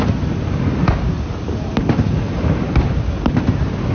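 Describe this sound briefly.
Fireworks display.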